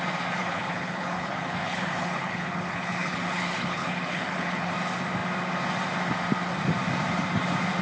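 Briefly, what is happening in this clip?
John Deere 7230R tractor pulling a John Deere 1433 large square baler at work.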